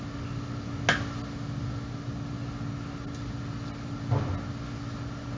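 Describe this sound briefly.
Steady mechanical hum.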